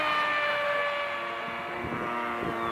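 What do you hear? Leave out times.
Cox .049 glow engine on a small model plane whining at full throttle high overhead.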